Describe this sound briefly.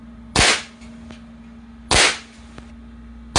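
Four shots from a .22 Crosman 2240 CO2 air pistol, built up as a carbine with a 14.6-inch barrel.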